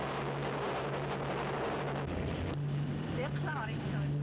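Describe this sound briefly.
Steady drone of the Graf Zeppelin airship's engines, a constant low hum under a loud rushing noise on an old film soundtrack.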